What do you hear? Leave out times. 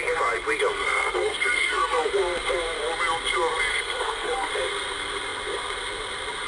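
Upper-sideband voice from other stations coming through the HR 2510 radio's speaker.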